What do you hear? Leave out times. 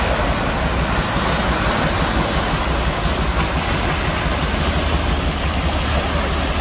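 Sea waves washing and foaming around rocks at the foot of a cliff, a steady surf noise with wind rumbling on the microphone.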